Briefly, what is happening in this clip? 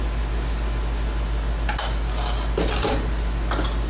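Metal utensils clinking and scraping against pots and plates as food is dished up from pans on a stovetop.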